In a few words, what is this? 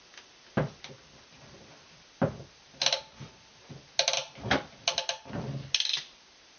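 crimp tool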